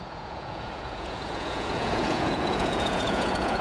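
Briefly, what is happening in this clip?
A pair of Class 20 diesel locomotives, nicknamed "Choppers" for their engine note, pass close by. Their engine sound swells to a peak and drops in pitch as they go by, over the rumble and clatter of wheels on rail.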